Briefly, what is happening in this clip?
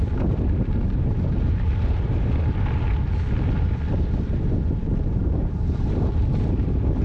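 Wind buffeting the microphone of a bicycle-mounted camera, over the steady rumble of the bike's tyres rolling on a gravel road.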